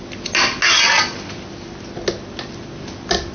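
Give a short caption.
Spatula scraping and knocking against a stainless steel stand-mixer bowl and its flat beater: a string of sharp clinks and scrapes.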